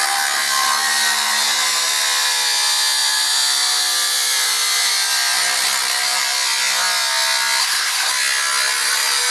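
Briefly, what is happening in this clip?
Ryobi angle grinder with a cut-off disc cutting through the steel blade of a handsaw: a steady, loud grinding with a motor whine that wavers in pitch as the disc bites.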